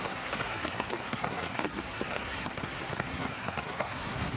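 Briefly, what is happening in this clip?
Steady rain falling on wet pavement and fallen leaves, with cars passing on the wet road.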